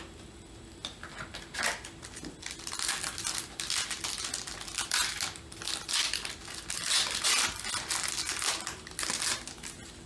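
Crinkling and tearing of a foil trading-card pack wrapper as it is opened and handled, with the cards rustling: a string of sharp crackles starting about half a second in and dying away near the end.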